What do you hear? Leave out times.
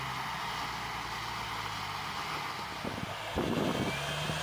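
Lifted Jeep's engine running at low speed, its revs rising and falling again and again as it crawls over rocks.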